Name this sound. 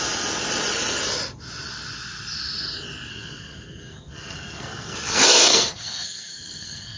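snake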